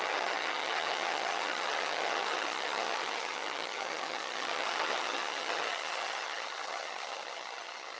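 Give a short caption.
Electric train passing on the tracks.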